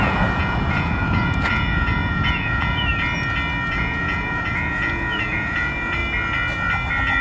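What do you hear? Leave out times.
Railroad grade-crossing warning bell ringing steadily, its repeated strikes giving a rapid even pulse.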